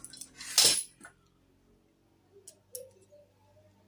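Metal parts of an air rifle being handled as a threaded cap on its cylinder is unscrewed: a short, loud scrape about a second in, then a few light metallic clicks.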